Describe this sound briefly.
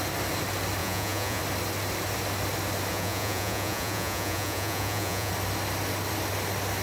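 Cockpit noise of an ATR 72-500 turboprop airliner in level cruise: its two Pratt & Whitney Canada PW127 engines and propellers give a steady low drone, with a constant hiss of airflow over it.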